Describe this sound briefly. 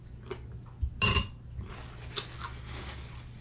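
Metal fork clinking and scraping against a glass bowl.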